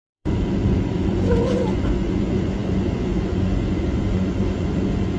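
A moment of silence, then steady outdoor background noise with a low steady hum. A faint short call sounds about a second in.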